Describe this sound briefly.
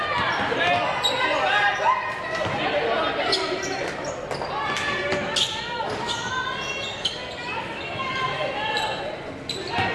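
A basketball dribbling on a hardwood gym floor during live play, with sharp bounces heard among indistinct voices of players and spectators calling out throughout.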